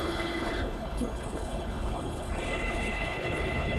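CNC mill's axis motors whining at a steady pitch while jogging. The first axis runs for under a second and stops; after a short pause, about two and a half seconds in, the Z axis starts moving down with a different, higher whine that carries on. A faint click about a second in.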